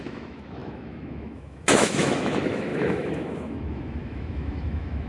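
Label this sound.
machine gun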